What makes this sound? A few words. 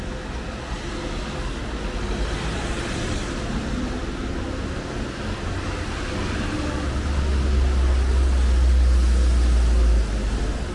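street traffic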